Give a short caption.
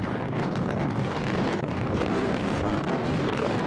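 Loud, steady wind noise rushing over a phone's microphone.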